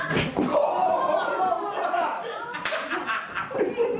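Two sharp whip strikes, one shortly after the start and another about two and a half seconds later, over voices.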